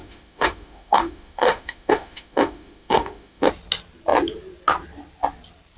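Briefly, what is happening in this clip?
Close-miked chewing of a bite of a hard white chalk-like block.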